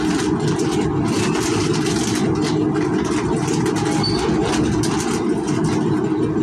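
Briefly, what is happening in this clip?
Hanging strips of plastic sachets rustling and crinkling as they are handled and wiped, over a steady low mechanical hum.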